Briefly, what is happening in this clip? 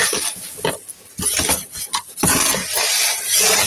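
A cardboard shipping box being opened by hand.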